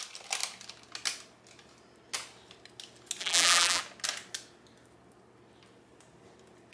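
Silicone spatula scraping and clicking against a saucepan as thick fudge is scraped out into a parchment-lined dish. A louder rustle of parchment paper comes about three seconds in. The sounds stop about four and a half seconds in.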